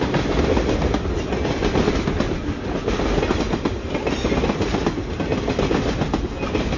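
High-speed train running on rails: a steady noise with a rapid, continuous clatter of clicks from the wheels on the track.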